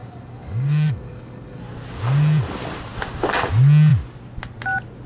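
Mobile phone vibrating with an incoming call: three short buzzes about a second and a half apart, each rising and falling in pitch, with a couple of sharp clicks near the end.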